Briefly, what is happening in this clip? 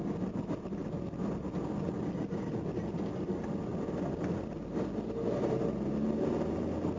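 A car being driven, heard from inside the cabin: steady engine and road noise at cruising speed, with no sharp events.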